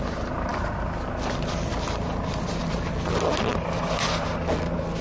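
Handling noise of goggles being put back on: rustling and scraping close to the microphone over a steady low rumble, with a louder rustle about three seconds in.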